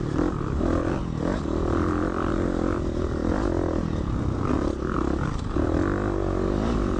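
2017 KTM 350 EXC-F's single-cylinder four-stroke engine revving up and down with the throttle on slippery ground. The revs rise and fall as the rear tyre scrabbles for grip, which the rider puts down to a worn back tyre.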